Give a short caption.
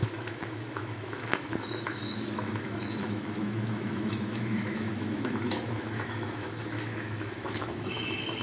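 Pomfret curry gravy boiling hard in a metal wok: a steady bubbling with a few sharp clicks.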